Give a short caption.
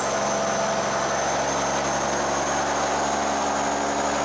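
A loaded barge's diesel engine running hard against a strong current, its pitch stepping up and down several times as the throttle is worked, with water churning along the hull. The barge cannot make headway through the sluice gate.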